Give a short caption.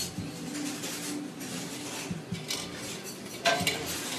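Kitchenware clinking and clattering: cutlery and dishes knocked together in a run of irregular clinks.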